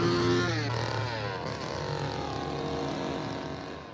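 An engine running loud and revving, its pitch shifting up and down.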